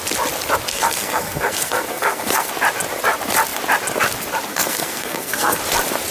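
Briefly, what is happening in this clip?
A dog panting fast and steadily, in quick rhythmic breaths that never let up.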